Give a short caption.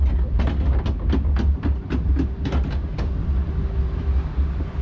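Log flume boat being hauled up the lift hill by its conveyor chain: a steady low rumble with rapid, uneven clacking and rattling from the chain.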